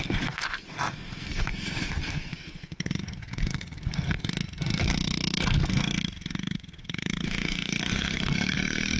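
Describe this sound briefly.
A small pit bike's engine running as it tows a plastic sled over snow, mixed with the sled scraping and knocking over the bumps. The loudness comes and goes.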